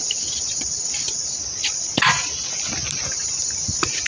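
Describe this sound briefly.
Crickets chirring steadily, with rustling and clicking as gear and a portable gas stove are handled.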